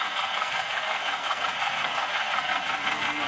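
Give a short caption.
John Deere 830 two-cylinder diesel tractor running under load, belted to the flywheel of a Buckeye oil engine to turn it over for starting.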